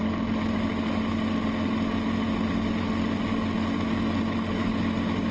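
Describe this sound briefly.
Mercury OptiMax 300XS, a two-stroke V6 outboard, running steadily at high speed under load, heard close up with the hiss of water spray.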